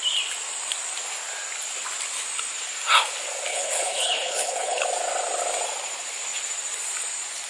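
Forest ambience: a steady high insect drone with a few short bird chirps. A brief sharp sound comes a little over three seconds in, followed by a low hum lasting a couple of seconds.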